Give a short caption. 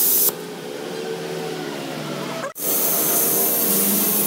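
Compressed air from a tyre-shop air compressor hose hissing into the valve of an inflatable Intex beanless bag chair, in three bursts with short breaks between them.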